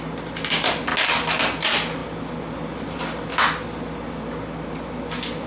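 Adhesive vinyl wrap film crackling and rustling as it is pulled tight and worked over a refrigerator door edge with a plastic squeegee. A cluster of short crackles comes about half a second in, then a few single ones later.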